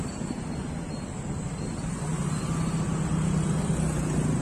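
Street traffic driving through floodwater: motorcycle and auto-rickshaw engines running, with a low engine hum that grows louder about halfway through.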